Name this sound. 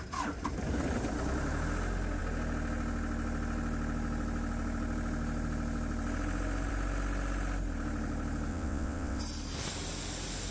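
air compressor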